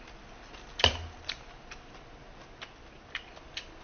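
Steamed oyster shells clicking and knocking as they are handled and pried apart by hand, with one louder knock about half a second in and a few lighter ticks after.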